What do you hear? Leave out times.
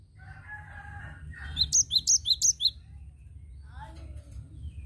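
Cinereous tit (gelatik batu) singing in full voice.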